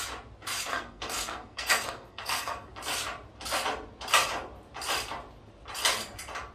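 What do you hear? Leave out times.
Hand ratchet tightening 9/16-inch bolts.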